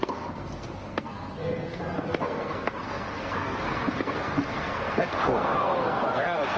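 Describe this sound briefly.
Tennis match: a steady crowd murmur.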